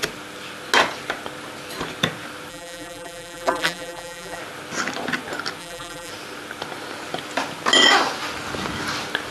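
A metal fork clinking and scraping against an opened tin can and a china plate as food is scooped out: a few scattered clicks, with the loudest, ringing clink about eight seconds in.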